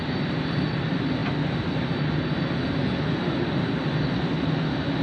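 Steady jet aircraft noise on an airport apron: an even rumble with a hiss over it that does not change.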